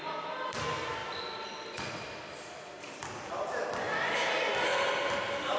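A basketball bouncing a few times on a hardwood gym floor, each bounce ringing in a large, echoing hall. Players and spectators are shouting, growing louder about three and a half seconds in.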